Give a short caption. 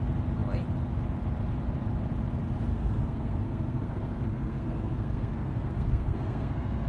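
Steady low rumble of a car heard from inside the cabin while it sits in slow traffic.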